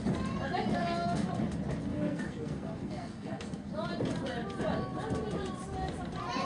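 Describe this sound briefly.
Steady low rumble of a moving railway carriage running along the line, with a few short knocks, under the indistinct chatter of passengers.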